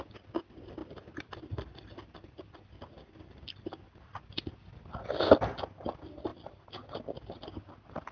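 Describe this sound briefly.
Close-miked eating of chicken soup with glass noodles and raw green chilies: wet chewing and crunching clicks throughout.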